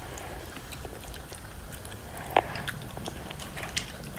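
A small dog eating tender boiled pork rib meat from a stainless steel bowl: faint chewing with scattered small clicks, the sharpest about two seconds in.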